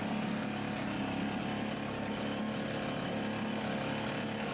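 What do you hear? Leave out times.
APOKOTOS 6 hp four-stroke outboard running in a test barrel of fresh water.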